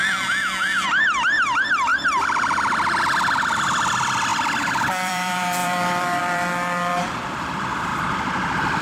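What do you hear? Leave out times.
UK fire engine sirens on an emergency run.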